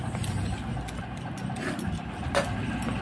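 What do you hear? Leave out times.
A hand mixing rice and curry on a plate: small scattered clicks and taps over a steady low room hum.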